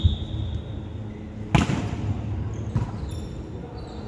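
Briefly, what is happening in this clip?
Volleyball being played on a wooden hall court.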